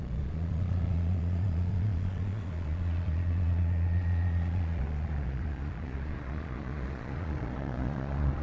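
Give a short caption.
Street traffic.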